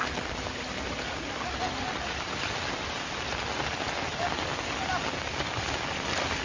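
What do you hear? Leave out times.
Steady rain falling on muddy ground and puddles of rainwater, with scattered drop ticks.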